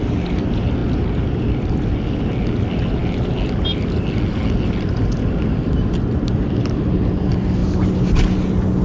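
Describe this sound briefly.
Steady low rumble of wind and water around a small outrigger canoe at sea.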